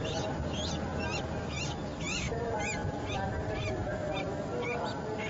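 Nestling songbirds begging from the nest as the adult feeds them: a run of short, high, sweeping calls, about two a second, loudest around the middle.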